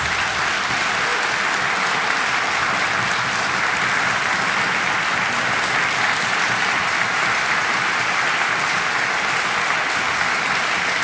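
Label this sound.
audience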